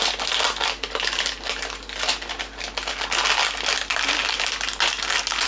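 Plastic Clif bar wrapper crinkling and crackling as it is handled and opened: a dense, irregular run of crackles.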